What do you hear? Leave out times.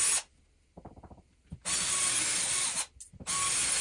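Cordless drill driving 4-inch wood screws through a wooden board into a ceiling joist, running in three bursts.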